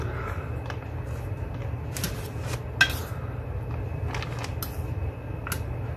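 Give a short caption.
Plastic fork clicking and scraping against a dish as perch fillets are turned in beaten egg: scattered light clicks.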